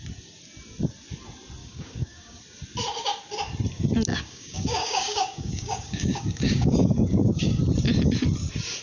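A toddler's fussing, whimpering cries, short and broken, growing louder in the second half, with laughter near the end.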